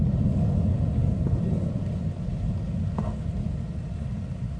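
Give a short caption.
Low, rumbling noise drone opening a black metal track.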